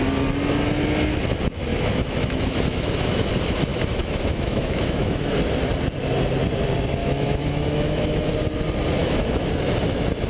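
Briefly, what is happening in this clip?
BMW K1600 GT inline-six engine accelerating through the gears under a rider, its pitch rising in several sweeps, each cut short by a shift.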